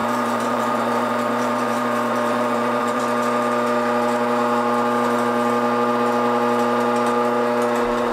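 Electric meat grinder running steadily with a loud, even motor hum while seasoned venison sausage meat is pushed through it for a fine grind.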